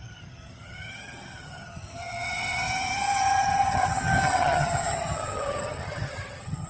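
Storm 250 racing quadcopter's electric motors and propellers whining as it flies by. The whine swells over a couple of seconds, is loudest about three and a half to four and a half seconds in, and drops in pitch as it passes away. A few low bumps follow near the end.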